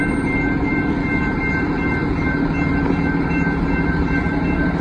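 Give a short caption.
Railroad grade-crossing warning bell ringing steadily while the crossing is activated for an approaching train, over a low steady rumble.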